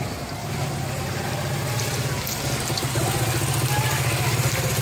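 A steady, low engine-like rumble with a fast pulse, growing louder in the second half, over a faint sizzle of pakoras frying in a wok of oil.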